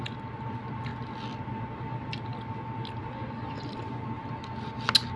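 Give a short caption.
A person chewing soft food while spooning it from a plastic cup: quiet chewing and light clicks of the plastic spoon against the cup.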